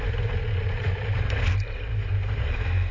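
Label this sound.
jet ski engine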